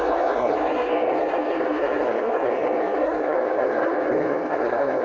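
Garden railway model train rolling past close by, its freight cars' wheels running on the track with a steady rolling noise and a faint steady hum.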